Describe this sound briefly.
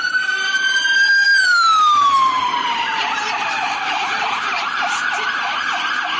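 Fire engine sirens on an emergency run: two wails rising and falling out of step with each other.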